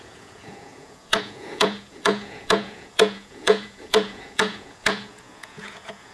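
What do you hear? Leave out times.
Wooden mallet driving a framing chisel into a timber beam, chopping out waste between saw kerfs on a timber-frame joint.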